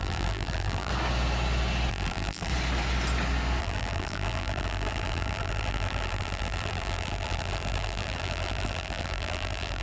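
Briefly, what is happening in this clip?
Tatsuo excavator's diesel engine running steadily under work, a deep, even drone.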